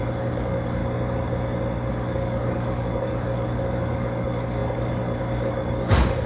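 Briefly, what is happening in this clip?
Steady hum of fish-tank equipment.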